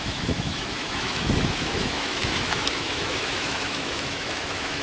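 Spa jets running, water churning and bubbling in a steady rush.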